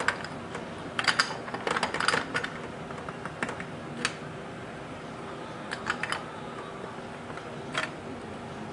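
Light clicks and clatters of metal and plastic carburetor parts being handled and fitted together on a motorcycle carburetor bank, in scattered bunches of a few quick taps.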